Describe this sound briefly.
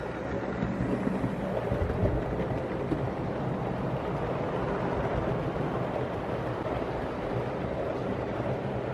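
OO gauge model train of passenger coaches running past on the track, a steady rattle of wheels on rail.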